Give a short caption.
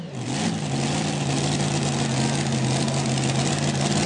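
Modified pulling tractor's supercharged engine running hard under load.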